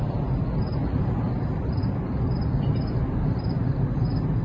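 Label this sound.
cricket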